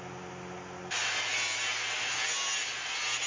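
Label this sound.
angle grinder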